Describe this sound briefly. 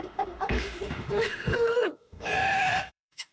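Goat bleating.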